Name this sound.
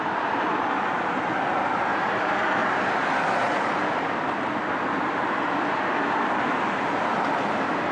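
traffic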